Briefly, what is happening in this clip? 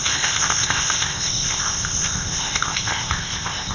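Outdoor background noise: a steady hiss with many short, high ticks scattered irregularly through it.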